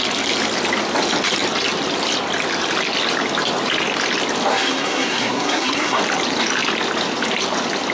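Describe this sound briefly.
Running water splashing steadily, with scattered clicks and a few sharper knocks.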